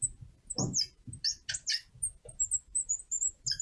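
Marker squeaking on a glass lightboard as it writes, in many short, high-pitched strokes.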